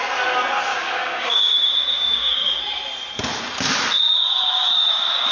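A sports whistle blown twice, steady and shrill: a blast of about a second, then a longer one of nearly two seconds, with two sharp thuds between them. Players' voices carry in the echoing sports hall underneath.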